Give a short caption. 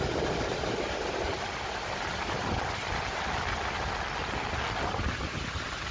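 Heavy rain mixed with hail pouring down onto a street and rooftops.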